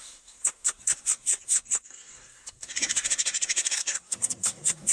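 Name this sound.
crunching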